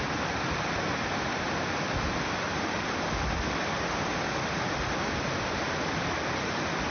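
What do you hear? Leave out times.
Water pouring over a stone weir in steady cascades, with a waterfall behind: an even, unbroken rush of falling water.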